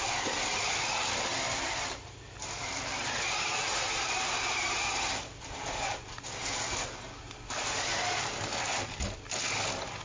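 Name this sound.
RC car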